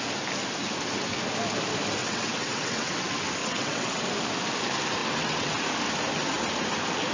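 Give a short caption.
Large monumental fountain's water cascading from its tiers into the basin: a steady, even splashing rush like heavy rain.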